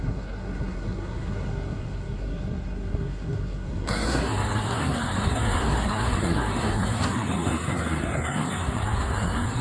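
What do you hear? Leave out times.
Muffled, rumbling noise heard from inside a car beside rushing muddy floodwater.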